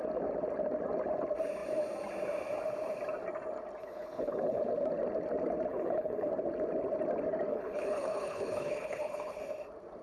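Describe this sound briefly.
Scuba diver breathing through a regulator underwater: long bubbling exhales.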